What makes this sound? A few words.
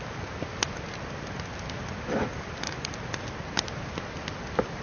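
wood fire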